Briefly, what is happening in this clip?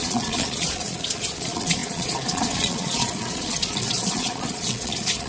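Kitchen faucet running into a stainless steel sink while forearms and hands are rinsed under the stream, with steady water noise and irregular splashing.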